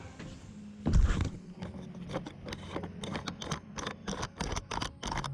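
Handling and movement noise: irregular knocks and clicks, one heavier thump about half a second in, then a quicker run of clicks and taps, with clothing brushing close to the microphone.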